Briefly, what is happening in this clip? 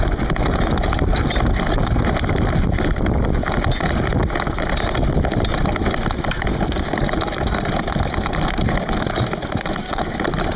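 Mountain bike riding over a rocky, gravelly trail: a steady rumble and rattle of tyres and bike over stones, with wind on the microphone.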